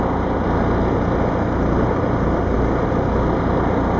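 1982 Cummins 290 turbo diesel bus engine idling steadily. Its mechanical variable timing (MVT) system has no air pressure yet, the condition behind its heavy start-up smoke.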